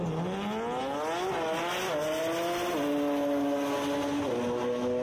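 Drag car engine at full throttle on a run down the strip. The pitch dips at the launch, then climbs through four upshifts, dropping sharply at each shift, and holds a steady tone near the end.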